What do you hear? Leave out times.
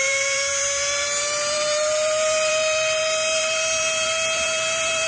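Oster blender's universal motor.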